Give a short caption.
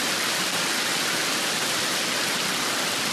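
Heavy rain falling steadily on a flooded yard and pooled standing water, an even hiss.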